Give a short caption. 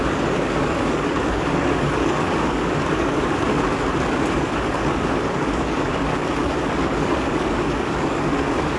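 Steady rain falling outdoors: an even, unbroken hiss with no pauses.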